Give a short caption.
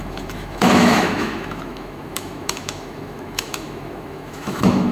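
Plywood parts of a UGEARS Wolf-01 wooden pistol model being handled while a rubber band is threaded through the frame: scattered light clicks and taps of wood on wood, with a few louder knocks.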